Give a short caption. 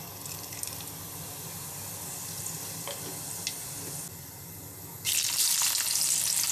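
A faint steady hiss with a few light ticks.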